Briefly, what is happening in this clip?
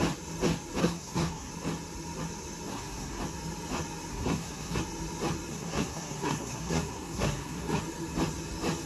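BR Standard Class 2MT 2-6-0 steam locomotive No. 78019 pulling away with steam hissing.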